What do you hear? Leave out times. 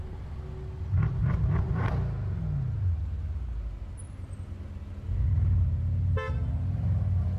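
Brabus-tuned Mercedes-AMG engine running loud.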